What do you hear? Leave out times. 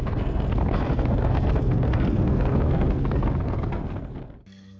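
Wind rushing over the microphone of a bass boat running across open water, with the boat's running noise underneath.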